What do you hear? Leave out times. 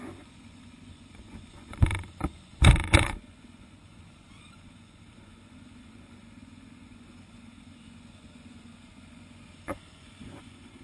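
Motorcycle and scooter engines idling at red traffic lights, heard from a motorbike, with a steady low rumble.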